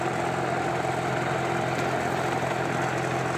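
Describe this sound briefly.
Electric motor of a concrete vibrating table running with a steady, loud hum, shaking freshly filled tile moulds so that the concrete settles.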